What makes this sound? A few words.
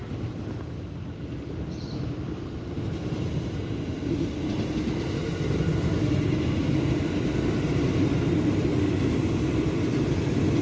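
commuter train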